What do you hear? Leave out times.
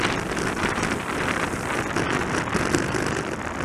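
Heavy wind buffeting on a head-worn camera microphone from riding an electric scooter at speed, a low, rumbling rush that can sound like an engine.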